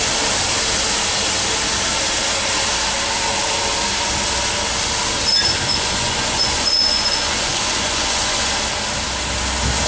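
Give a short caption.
LMS Fowler 4F 0-6-0 steam locomotive No.44422 hissing steadily with escaping steam.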